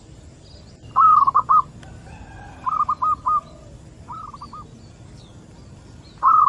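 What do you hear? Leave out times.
Several zebra doves (perkutut) cooing back and forth.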